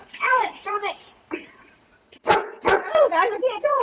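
Short pitched cries from the animals crowding the box: one early, one about a second in, and several close together near the end. Two sharp knocks come a little past halfway.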